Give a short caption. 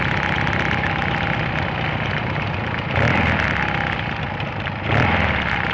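Triumph Bonneville's parallel-twin engine heard from on board while riding, over rushing wind and road noise.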